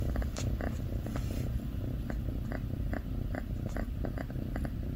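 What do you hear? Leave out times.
Domestic kitten purring faintly and steadily, a low rumble, as its cheek and chin are rubbed.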